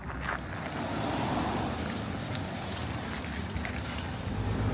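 City bus close by: a rush of engine and road noise that swells over the first second or two and then settles, with a low engine hum building near the end.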